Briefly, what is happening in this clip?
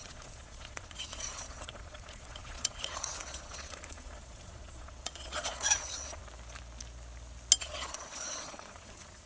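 Long metal ladle stirring a pot of stew with dumplings, clinking sharply against the metal pot several times, with a low steady rumble underneath for most of it.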